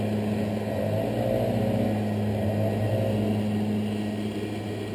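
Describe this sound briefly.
Backpack leaf blower engine running steadily.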